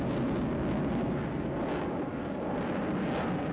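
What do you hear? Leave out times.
Twin-engine F/A-18-type jet fighter flying a display pass.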